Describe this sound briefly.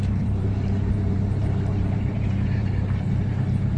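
Narrowboat diesel engine running steadily at low revs, a deep, even engine note.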